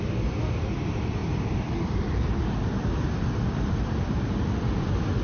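Steady rushing noise of a waterfall and whitewater rapids, heaviest in the low rumble.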